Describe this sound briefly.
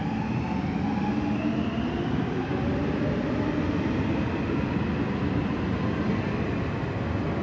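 Helsinki metro train pulling out of the station.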